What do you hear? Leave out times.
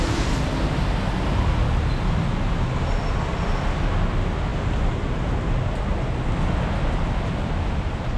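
Steady traffic on a rain-soaked city road: engines and the hiss of tyres on wet asphalt, with rain falling.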